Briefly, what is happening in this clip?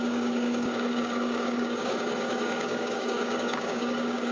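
Drill press running with a steady hum, drilling into a solid steel block.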